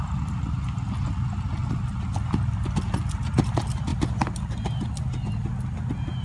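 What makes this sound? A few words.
horse hooves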